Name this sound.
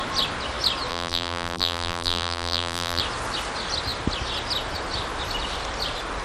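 bird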